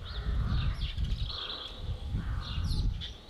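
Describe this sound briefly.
Parrot giving faint, scattered squawks, over a low rumble.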